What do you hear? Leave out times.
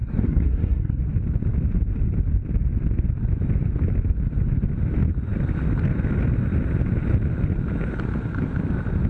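Honda CB500 parallel-twin engine running at speed on track, heard under heavy wind rushing over the onboard camera's microphone.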